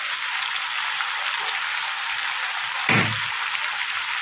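Tomato-onion masala sizzling steadily in hot oil in a frying pan, with one sharp knock about three seconds in.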